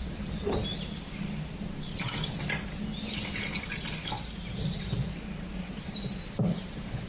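Water poured from a drinking glass into a bowl of pancake batter, trickling and splashing faintly. A few light taps come with it, and a single knock sounds near the end.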